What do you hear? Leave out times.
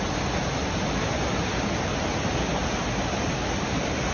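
Jungle stream's white water rushing steadily over rocky cascades at a waterfall.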